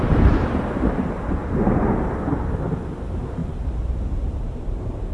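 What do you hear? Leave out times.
Thunder.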